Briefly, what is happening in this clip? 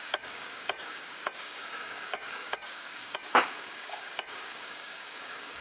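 Short high-pitched key beeps from an RC car pistol-grip transmitter, one for each button press as its settings menu is stepped through, about twenty at irregular intervals.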